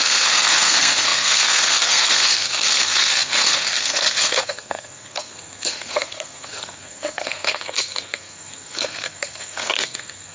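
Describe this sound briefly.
Close rustling and crinkling with scattered clicks and taps as an angler handles his tackle and catch.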